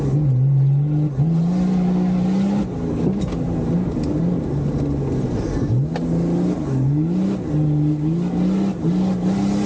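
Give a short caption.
Toyota off-road 4x4's engine revving hard, heard from inside the cab, its pitch climbing and dropping again and again as the driver accelerates through mud. Mud clods and bumps knock and spatter against the body throughout.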